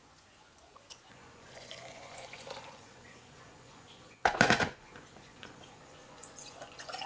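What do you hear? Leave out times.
Coffee dripping and pouring from an AeroPress.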